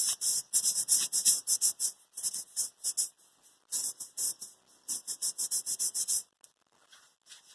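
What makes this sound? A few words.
scrubbing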